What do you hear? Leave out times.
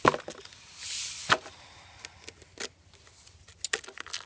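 Cardboard rod shipping tube being handled and opened by hand: rustling and scraping, with a series of sharp knocks.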